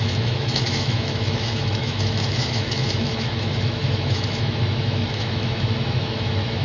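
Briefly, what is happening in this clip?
Steady low background hum with faint, scattered small clicks and rattles of crushed mirror glass being spooned from a plastic cup into a silicone mold.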